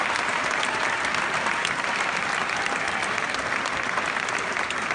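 Large crowd applauding steadily, a dense patter of many hands clapping at once.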